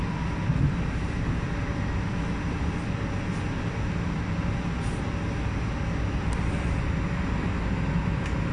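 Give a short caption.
Metro train running, a steady low rumble with a faint steady whine over it.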